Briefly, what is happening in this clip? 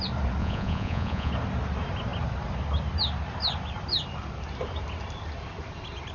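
Newly hatched ducklings peeping: short, high, scattered peeps.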